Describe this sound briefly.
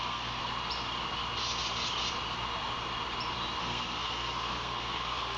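Outdoor nest-camera ambience.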